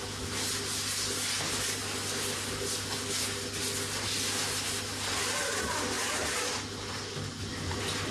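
Rubber-gloved hands wiping and scrubbing a kitchen countertop with a cloth: intermittent rubbing strokes, with a louder stretch of scrubbing about five to seven seconds in, over a faint steady hum.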